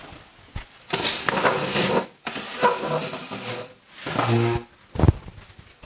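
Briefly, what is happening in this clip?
A man sobbing: irregular bouts of breathy, broken crying with sharp intakes of breath, separated by short pauses.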